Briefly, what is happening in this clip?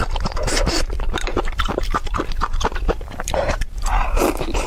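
A person eating: slurping cellophane noodles and soup and chewing, with a dense run of wet mouth clicks and smacks.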